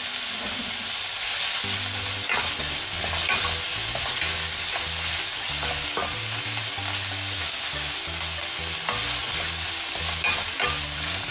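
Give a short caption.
Ground meat sizzling in hot oil in a non-stick frying pan as it browns, stirred and broken up with a wooden spatula that clicks against the pan a few times.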